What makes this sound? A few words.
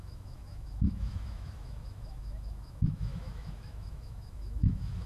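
fireworks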